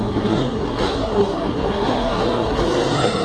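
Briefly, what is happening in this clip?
R32 subway train pulling out of the station, its traction motors howling as it speeds up, with wheels squealing and cars rattling past.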